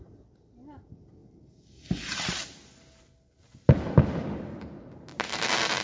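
Consumer firework going off: a rising hiss about two seconds in, two sharp bangs about four seconds in, then a loud crackling hiss near the end.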